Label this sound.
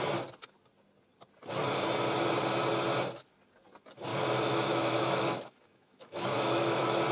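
sewing machine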